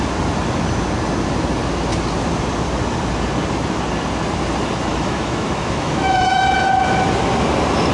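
Steady rumble of a rake of passenger coaches rolling along the tracks. About five and a half seconds in, an arriving CRH1A high-speed EMU sounds one high horn blast, about a second long.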